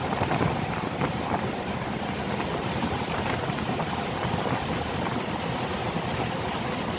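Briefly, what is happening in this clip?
A small boat's engine running steadily, with water rushing along the hull.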